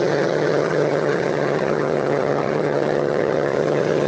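River ferry's engine running with a steady drone, with water rushing along the hull.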